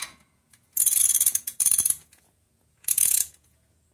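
Socket ratchet wrench clicking in four quick runs as a gearbox drain plug is tightened, the longest run about a second in.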